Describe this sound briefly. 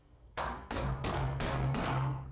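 Claw hammer nailing a blue plastic electrical box to a wooden wall stud. After a quieter start.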